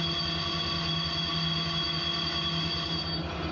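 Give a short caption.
Harrison lathe running steadily, turning a cylinder-cover casting under the cutting tool, with a steady high whine over its drive noise.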